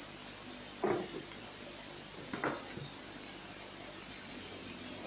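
Crickets chirping in a steady high trill, with two brief knocks, one about a second in and one near the middle.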